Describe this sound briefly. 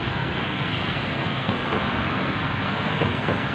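Steady rush of wind on the microphone mixed with motorbike and road-traffic noise while riding, with a faint low engine hum underneath.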